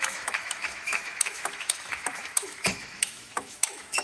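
Table tennis ball clicking off the bats and table in a fast rally, with clapping in the first half that fades out.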